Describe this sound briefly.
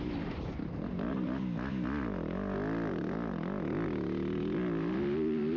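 2021 Yamaha YZ250F motocross bike's four-stroke single-cylinder engine under hard riding on a dirt track, its note rising and falling over and over as the rider opens and closes the throttle and shifts, heard close up from on board.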